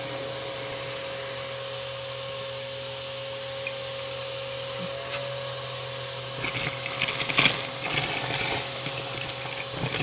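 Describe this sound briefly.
Bissell AeroSwift vacuum cleaner running with a steady motor whine.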